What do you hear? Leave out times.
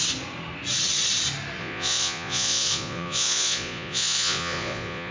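A lifter's sharp hissing breaths through the teeth, psyching up under a heavy bench-press bar.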